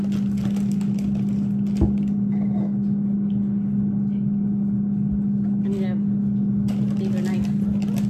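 Knife peeling the skin off a jicama, with repeated short scraping strokes, over a steady low hum. There is a single knock about two seconds in.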